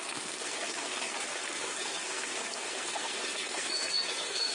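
Pond water trickling steadily, with small splashes at the surface where fish crowd to feed. A few brief high chirps near the end.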